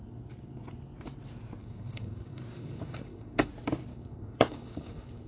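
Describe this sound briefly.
Hands pulling weeds and dry leaves out of garden soil: scattered crackling and rustling.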